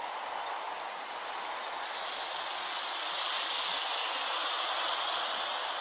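Gaui 330X-S quadcopter flying at a distance: a thin high whine from its motors that sags and then rises slightly in pitch, over a steady hiss.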